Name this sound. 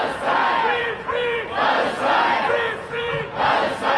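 crowd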